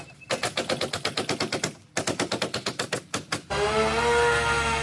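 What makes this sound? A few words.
nail gun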